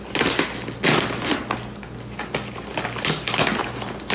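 Crinkling and tearing of a resealable granola pouch as its top is torn off and the bag pulled open, in a few irregular crackles, the sharpest about a second in and right at the end.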